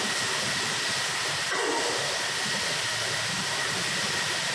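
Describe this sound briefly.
Steady rushing hiss of water pouring from wall spouts into an indoor pool, with a faint steady whine on top. A swimmer's splashes come now and then.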